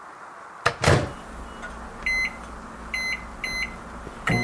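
Microwave oven being started: two sharp clicks, then a few short high keypad beeps, and about four and a half seconds in the oven's steady running hum begins.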